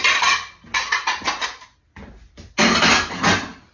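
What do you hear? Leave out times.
Metal cutlery clattering and clinking as it is dropped into a kitchen drawer's cutlery tray, in several quick bursts.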